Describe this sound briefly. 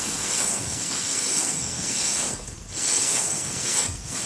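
Air blown through a straw onto wet acrylic pour paint.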